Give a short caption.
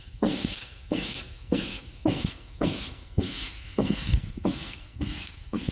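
Felt-edged plastic squeegee rubbed over vinyl stripe film on a car panel, a run of scraping strokes.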